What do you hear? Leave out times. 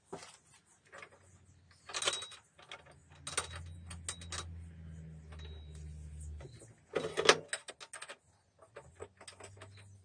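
Metal clutch parts clinking and knocking as they are handled and seated between the jaws of a steel bench vise, a few knocks ringing sharply. A low hum comes and goes behind them.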